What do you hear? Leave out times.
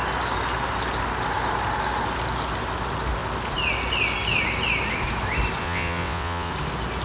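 Backyard songbirds calling over a steady rushing hiss.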